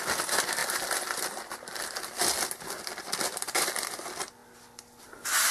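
Clear plastic parts bag crinkling and rustling as hands dig through it to pull out the hinges. The crinkling stops about four seconds in, and a brief hiss follows about a second later.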